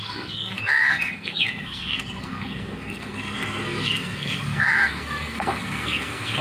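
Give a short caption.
A crow cawing.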